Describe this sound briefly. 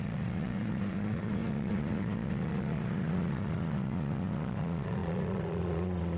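Ford F-250 pulling truck's engine running hard at a steady pitch, under load from the pulling sled.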